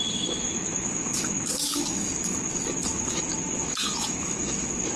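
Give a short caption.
Close-up eating sounds: chewing with scattered sharp mouth clicks and smacks, as rice and spicy chicken curry are mixed by hand and eaten. A faint steady high-pitched whine runs underneath.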